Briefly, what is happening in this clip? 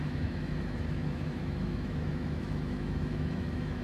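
Aquarium pump and aeration running: a steady mechanical hum with several constant tones over an even hiss.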